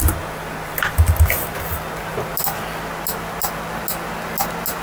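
Computer mouse clicking: a few sharp clicks at the start, then a run of about seven clicks over the last few seconds.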